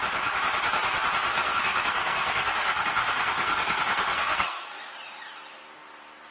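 Starter cranking the Chevrolet Performance 350 H.O. small-block V8 over, with an even, rapid pulse and a steady whine, then cutting off suddenly about four and a half seconds in without the engine catching. It is a no-start while fuel is still not reaching the carburettor from the mechanical fuel pump.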